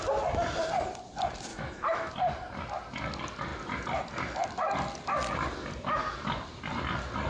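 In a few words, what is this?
dog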